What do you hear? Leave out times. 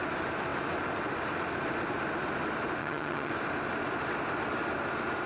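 Combine harvester running steadily and loudly, engine and machinery with the unloading auger engaged as it pours grain into a truck.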